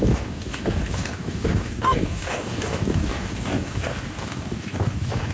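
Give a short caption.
Water and mud splashing and sloshing as a water buffalo and its wooden-wheeled cart wade through a flooded muddy track, with wind buffeting the microphone.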